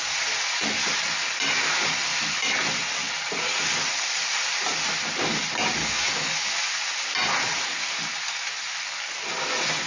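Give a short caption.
Egg fried rice sizzling steadily in a steel wok while metal utensils stir and toss it.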